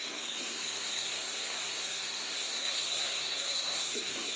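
Steady hiss of rain falling.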